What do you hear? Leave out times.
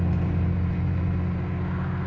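Dennis E40D double-decker bus's diesel engine heard from the upper deck, a loud steady drone under way with road noise.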